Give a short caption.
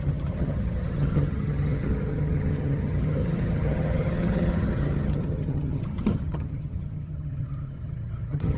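Camper van engine pulling the van up a rough dirt track, heard from inside the cab, with a few sharp knocks from bumps. The engine note holds steady.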